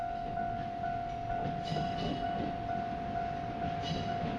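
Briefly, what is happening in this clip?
Japanese level-crossing alarm ringing in a steady, rapid pulse while a JR Wide View Nanki diesel limited express (KiHa 85 series railcars) runs past, its engines rumbling and wheels clacking over the rail joints.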